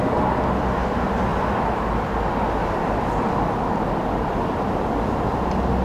Marunouchi, Chiyoda-ku, Tōkyō-to, Japan - The chiming speaker at the exit of the Tokyo International Forum
Walking home we espied the most amazing building and went to check it out; very vast and boat-like it has an enormous lobby that seems to be open very late and something of a grand, sheltered thoroughfare. A speaker by one of the exits plays this rather calming yet inexplicable chiming sound, so I listened for a while enjoying the continuity of its recorded bell sounds with the ebb and flow of traffic on the road.